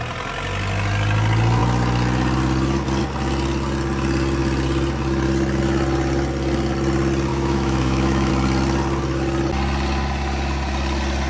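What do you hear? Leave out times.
Diesel tractor engine running low.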